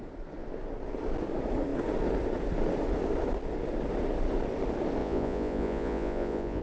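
Snowboard sliding and carving over hard-packed groomed snow, a steady rough scraping hiss, with wind buffeting the microphone.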